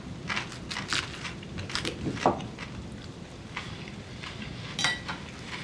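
Teaspoon stirring in a small ceramic coffee cup on its saucer: a string of light, irregular clinks, one about four and a half seconds in louder and briefly ringing.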